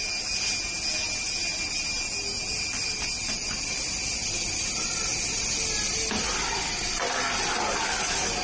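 A steady high-pitched whine throughout. About six seconds in there is a single click, then a short rattle as tutti frutti (candied fruit) is scattered from a plate onto the rice.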